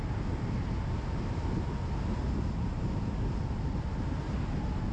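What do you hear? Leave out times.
Car driving at steady speed on a highway: continuous tyre rumble and wind rush, with a faint steady whine.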